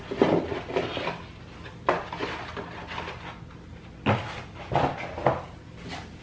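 Cardboard shipping box and molded pulp packing insert being handled: a series of short rustling scrapes and knocks as the insert is pulled out and tossed aside and hands reach in among the packed items.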